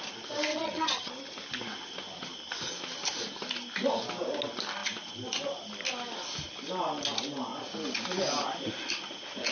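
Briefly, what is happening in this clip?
Men's voices talking and murmuring in low tones, with the small smacks and clicks of people eating with their hands. A faint thin high tone runs steadily underneath.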